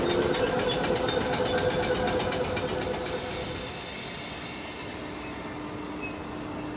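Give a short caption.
South Western Railway Class 456 and Class 455 third-rail electric multiple units moving at the station, running with a fast, even clatter and a faint rising electrical whine.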